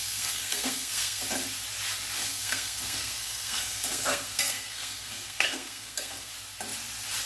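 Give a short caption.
Sliced onion, tomato and green peas sizzling in hot oil in a stainless steel kadai, stirred with a spoon that scrapes irregularly against the pan, while the tomato softens and the peas cook.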